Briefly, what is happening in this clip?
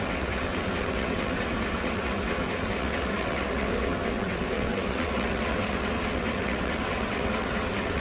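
2015 GMC Sierra's direct-injected 5.3-litre V8 idling steadily during an injector flow test, with valve-train noise that the mechanic doesn't like.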